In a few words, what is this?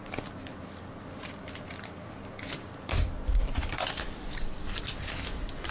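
foil wrapper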